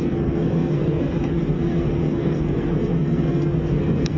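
Airbus A320 jet engines heard from inside the cabin: a steady hum with two constant low tones, as the airliner rolls slowly on the ground at low power.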